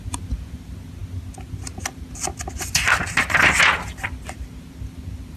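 A book page being turned by hand: paper rustling and swishing about three seconds in, for about a second, with a few faint clicks of handling before it.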